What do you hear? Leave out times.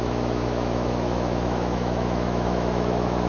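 Steady electrical hum with a layer of hiss from the nest camera's microphone. It stays unchanged throughout, with no calls or movement sounds standing out.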